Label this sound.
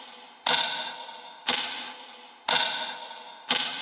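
clock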